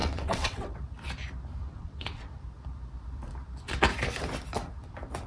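Pages of a large glossy photo booklet being turned and handled, giving several soft paper rustles and swishes and a single sharp tick about one and a half seconds in.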